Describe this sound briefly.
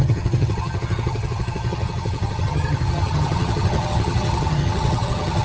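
Loud fairground din: a heavy bass line booming from loudspeakers, stepping between low notes, over a steady hum of machinery and crowd voices.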